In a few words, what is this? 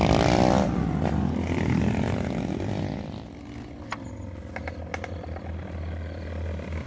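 motorcycle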